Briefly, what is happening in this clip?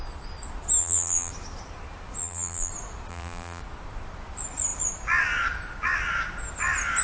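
Wild birds calling: small birds give thin, high chirps and whistles throughout, while lower, harsher calls come in short series of several notes at three points, over a steady low rumble.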